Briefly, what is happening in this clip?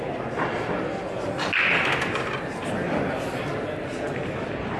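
Steady murmur of many voices in a large hall full of pool tables, with a few sharp clicks of pool balls striking.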